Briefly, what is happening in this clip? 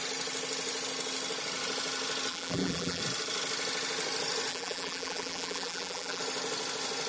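Skoda Superb II's 1.8 TSI (CDAA) turbocharged four-cylinder petrol engine idling, heard close up at the alternator and accessory belt as a steady hum with a held whine over a constant hiss. A few dull thumps come in briefly. The owner calls it a strange sound whose cause he has not found.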